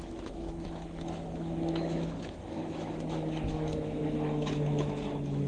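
An engine runs steadily, its pitch dropping a little about four and a half seconds in, with scattered clicks from the ratchet straps being worked on the vehicle-stabilisation struts.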